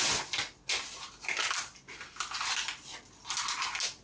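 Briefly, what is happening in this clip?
Printed photo paper being bitten off and chewed.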